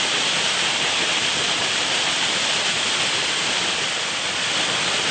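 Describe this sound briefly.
Waterfall rushing steadily, an even, unbroken wash of falling water.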